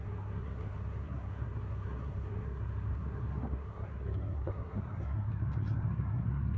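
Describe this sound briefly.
2008 BMW M6's V10 engine idling through its quad-tailpipe exhaust, a steady low rumble at an even pitch.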